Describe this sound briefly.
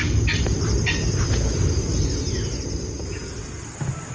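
Outdoor nature ambience: a steady high insect drone with birds chirping in quick runs, over a low rushing background. The mix changes abruptly a few times.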